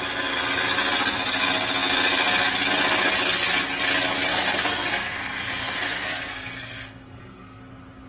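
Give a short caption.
Turning tool cutting the outside of a natural-edge wood bowl spinning on a lathe.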